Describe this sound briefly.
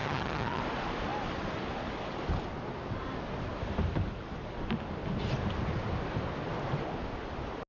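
Steady rushing of whitewater river rapids, with wind buffeting the microphone.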